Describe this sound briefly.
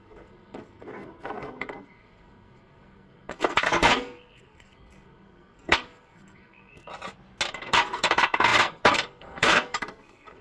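Intermittent metallic clinks, scrapes and rattles of hand tools undoing the nuts that hold the fuel pump on the fuel tank. They come in scattered clusters with quieter gaps between.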